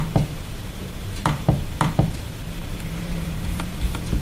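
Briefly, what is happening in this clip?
Computer mouse clicking.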